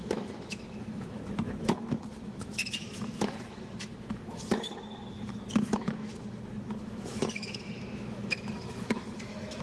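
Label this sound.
tennis ball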